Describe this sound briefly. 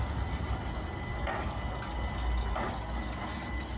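Two-foot-gauge electric box motor car running on its dual AC traction motors: a steady low rumble as it rolls along the track.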